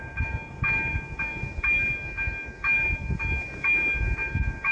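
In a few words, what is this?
crossing bell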